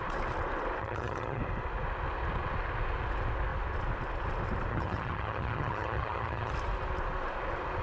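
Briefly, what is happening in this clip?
Steady rushing noise of riding a Bluetran Lightning 72V electric scooter at speed: wind over the microphone and tyres on the road, unbroken throughout.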